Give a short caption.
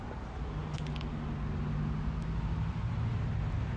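Motor vehicle traffic noise.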